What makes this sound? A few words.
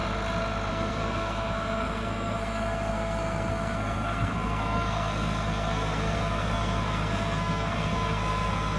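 tractor engine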